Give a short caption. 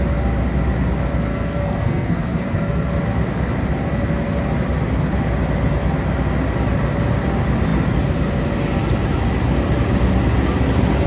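Diesel-electric locomotive running slowly through the station, its engine's steady low drone growing louder as it draws near.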